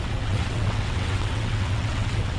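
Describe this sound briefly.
Boat engine running at a steady cruising drone while the hull pushes through the sea, with the bow wave rushing and splashing alongside and wind buffeting the microphone.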